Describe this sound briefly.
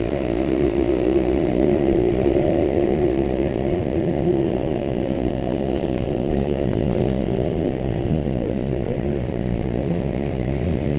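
Steady wind rush on the microphone of a handlebar-mounted action camera on a road bike riding at speed, mixed with the bike's tyres running on asphalt.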